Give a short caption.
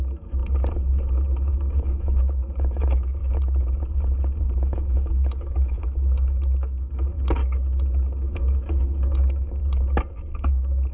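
Heavy, steady low rumble of a vehicle ride picked up by a mounted action camera, with many sharp clicks and rattles throughout.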